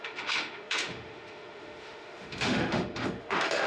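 Knocks, clunks and scraping of metal bed-rack pieces being handled and fitted onto a pickup's bed rails. The loudest clunk and scrape comes about two and a half seconds in.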